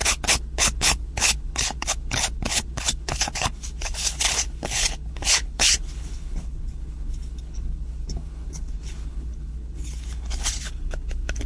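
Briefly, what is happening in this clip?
Sandpaper rubbed back and forth over thin wooden 3D-puzzle pieces, smoothing them with quick rasping strokes.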